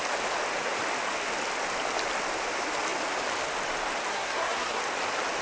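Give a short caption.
Shallow, rocky trout river flowing, a steady even rush of water.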